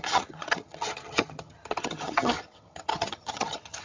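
Scissors snipping paper, an irregular run of short, sharp clicks.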